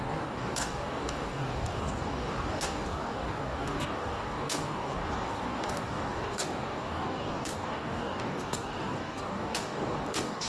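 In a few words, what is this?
rifle drill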